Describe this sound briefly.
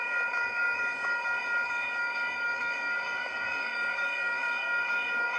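Railroad crossing warning bell ringing rapidly and steadily at an activated crossing with its gates down. The uploader describes the crossing as malfunctioning over and over.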